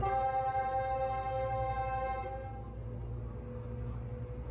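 Train horn sounding one long chord of about two and a half seconds, then cutting off, over the low rumble of Metrolink bilevel coaches rolling past.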